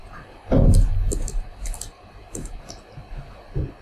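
Typing on a computer keyboard: a run of separate keystroke clicks, the strongest about a second in.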